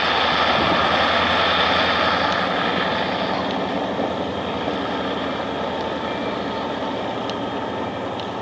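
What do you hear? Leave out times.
Diesel-electric freight locomotive running as it approaches slowly along a street track, its engine a steady drone.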